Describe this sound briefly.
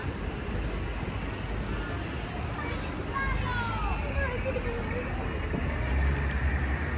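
Busy city street at night: road traffic running past.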